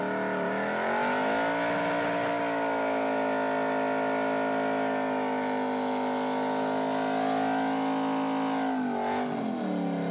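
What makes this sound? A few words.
car engine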